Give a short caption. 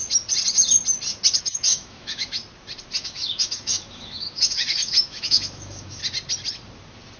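Fledgling great tits begging for food: rapid, high-pitched chirping in repeated bursts.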